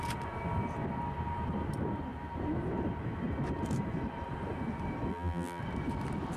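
Wind buffeting the microphone in gusts, with a steady faint distant hum underneath.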